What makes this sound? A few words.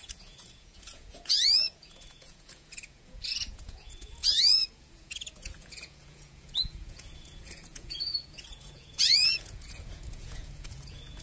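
canary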